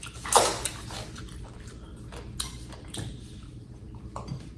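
Eating sounds: chewing and small mouth and food-handling noises. A short, louder noise comes about half a second in, followed by a few faint clicks.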